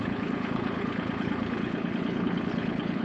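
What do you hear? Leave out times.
Kubota compact tractor's diesel engine running steadily close up, with several sharp knocks as the loader works.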